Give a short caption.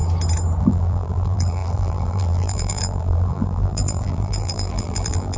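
Fishing reel ticking in short metallic runs as a small fish is reeled in on a light rod, over a steady low hum.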